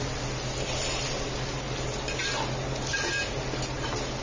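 Wooden spatula stirring masala with curd in a nonstick pan: a few faint, scattered scrapes and taps against the pan.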